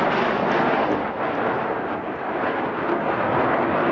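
Loud, rumbling jet noise from a Blue Angels F/A-18 Hornet's twin turbofans as the jet flies past overhead. The noise holds steady and begins to ease near the end.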